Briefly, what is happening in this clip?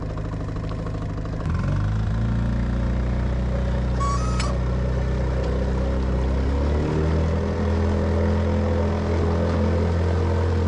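A boat's outboard motor running under way.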